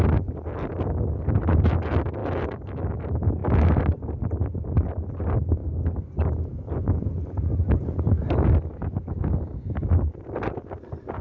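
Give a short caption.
Wind buffeting the microphone in uneven gusts on the open deck of a moving ferry.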